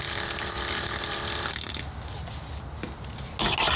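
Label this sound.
water faucet pump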